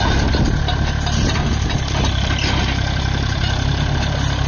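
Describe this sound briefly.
Excavator's diesel engine running steadily.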